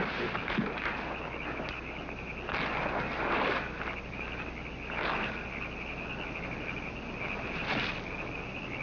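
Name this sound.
footsteps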